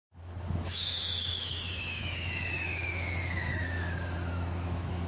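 Toshiba GTO-VVVF inverter traction motors of a JR Central 383 series electric train pulling away from a stop, heard from inside the car. After a brief silence the electric whine comes in, with high tones sliding steadily down in pitch over a steady low hum.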